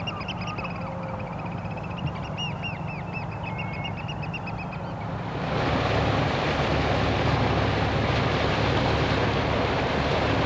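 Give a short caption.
Birds calling in quick runs of repeated high notes over a low hum.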